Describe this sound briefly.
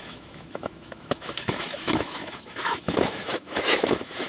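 Rustling and scattered knocks as a backpack and a rolled foam sleeping mat are handled and set down on a split-bamboo floor.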